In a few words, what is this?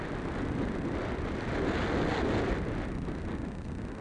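wind noise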